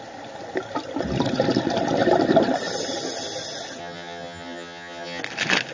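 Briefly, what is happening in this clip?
Scuba diver breathing through a regulator underwater.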